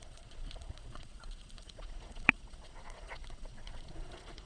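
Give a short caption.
Underwater sound heard through a GoPro camera housing.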